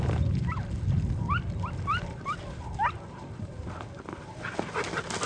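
Podenco Canario hunting dogs yelping: a string of about seven short, high, rising yelps from about a half to two and a half seconds in, over a low rumbling background.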